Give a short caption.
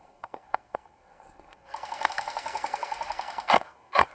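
Airsoft rifle firing.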